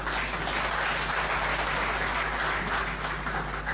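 Audience applauding faintly, swelling in the first second or so and tapering off toward the end.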